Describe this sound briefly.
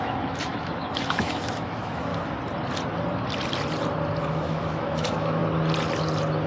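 Oars of a rowboat dipping and pulling through the water.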